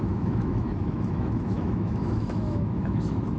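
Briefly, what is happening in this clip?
Steady, unbroken jet engine and airflow noise heard from inside an airliner's cabin as it descends on approach to land, strongest in the low range.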